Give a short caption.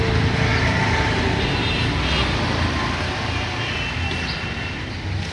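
Steady low rumble of vehicle traffic.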